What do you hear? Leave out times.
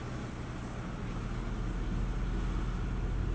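Heavy diesel engines running steadily.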